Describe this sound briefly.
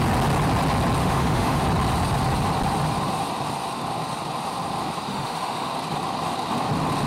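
Motorcycle riding heard from a chest-mounted action camera: the engine running under heavy wind rush on the microphone.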